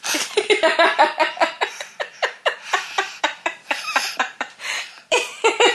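Laughter in a long, quick run of short, high-pitched pulses, several a second, breaking off briefly about four and a half seconds in and then starting again.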